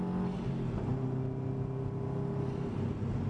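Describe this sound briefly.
Turbocharged flat-four engine of a 2003 Subaru WRX accelerating through the gears, heard from inside the cabin: the engine note climbs in pitch and falls back at each of about three gear changes.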